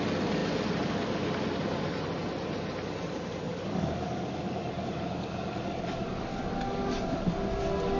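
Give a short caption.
A sailboat's inboard engine running steadily as the boat motors along.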